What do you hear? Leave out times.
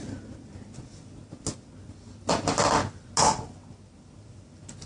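Small plastic cups and a plastic spoon clattering and knocking on a tile floor as a baby handles them.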